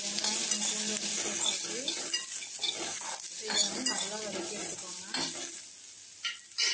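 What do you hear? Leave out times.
Shallots, garlic and dry red chillies sizzling in hot coconut oil in a metal kadai, with scrapes and clicks of a spoon stirring them.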